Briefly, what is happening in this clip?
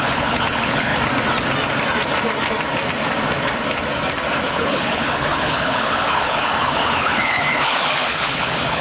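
A single-deck bus's diesel engine running close by, with people talking in the background.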